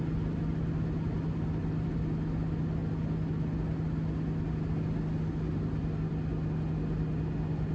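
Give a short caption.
1958 VW Beetle's air-cooled flat-four engine running steadily.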